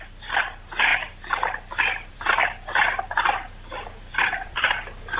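Wooden pump drill worked for a friction fire: rhythmic rasping strokes, about two a second, as the spindle spins back and forth against the hearth board.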